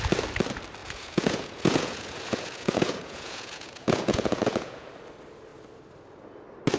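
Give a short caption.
Fireworks display.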